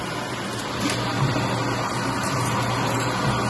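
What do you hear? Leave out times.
Shark upright vacuum cleaner running steadily, a loud even rush of suction as the wand sweeps over carpet.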